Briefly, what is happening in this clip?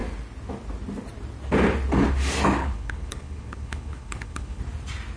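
Handling noise from a hand moving a small plastic receiver and its cable.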